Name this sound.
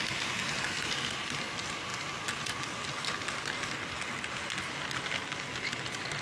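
model train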